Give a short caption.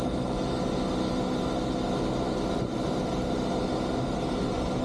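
Benelli 502C motorcycle's parallel-twin engine running under way.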